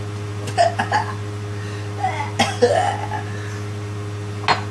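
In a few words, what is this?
cough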